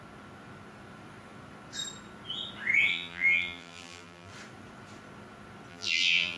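A few short, high chirps sweeping up in pitch about one and a half to three and a half seconds in, then one louder, harsher chirp near the end.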